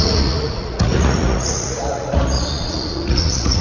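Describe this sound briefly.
Basketball bouncing again and again on a hardwood gym court during pickup play, with players' voices calling out, all echoing in a large gym hall.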